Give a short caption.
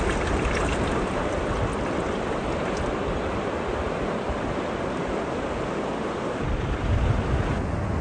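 Steady rush of running water from a mountain stream.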